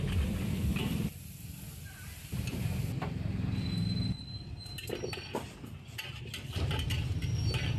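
Noodles sizzling in a charcoal-fired wok while a metal ladle stirs, scrapes and clinks against the pan, with sharper clinks about five seconds in. A low steady rumble runs underneath, and the background changes abruptly several times.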